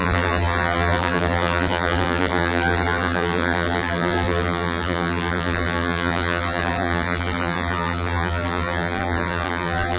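Fast-flowing floodwater rushing past in a steady, unbroken noise.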